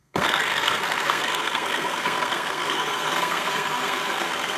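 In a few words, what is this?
blender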